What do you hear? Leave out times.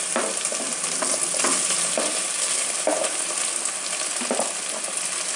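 Hot oil sizzling in a pan as chopped pieces of steamed rice-flour and greens dough are tipped into a tempering of mustard seeds, green chillies and onion, with a spatula now and then knocking and scraping the pan.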